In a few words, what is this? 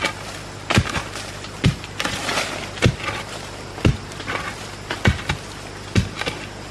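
digging stick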